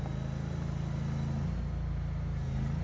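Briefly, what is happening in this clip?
Tuff Lift mini skid steer's 739 cc, 23.5 hp gas V-twin engine running steadily while the tracked machine is driven, with a few short knocks along the way.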